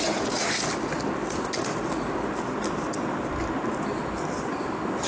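Paper and cardboard rustling as a folded instruction leaflet is drawn out of a small cardboard box, with a burst of crinkling in the first second and scattered light clicks after.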